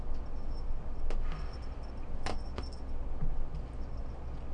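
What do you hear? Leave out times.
A tabby cat playing with a feather cat-teaser wand.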